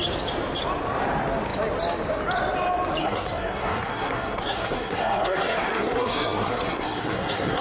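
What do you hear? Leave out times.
A basketball bouncing on the court in short, irregular knocks, over a steady murmur of voices from the crowd.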